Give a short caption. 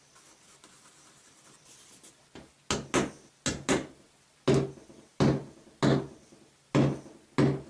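A run of about eight sharp knocks in quick succession.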